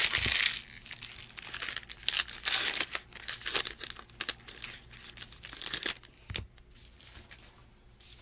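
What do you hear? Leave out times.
Topps Heritage baseball card pack wrappers being torn open and crinkled by hand, in repeated bursts of crackling.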